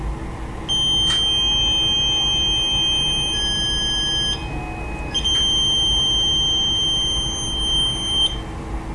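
Planmeca ProMax X-ray unit's exposure warning tone during a beam check exposure: a high steady beep starting about half a second in and lasting about three and a half seconds, a short break, then a second beep of about three seconds. A faint steady hum runs underneath.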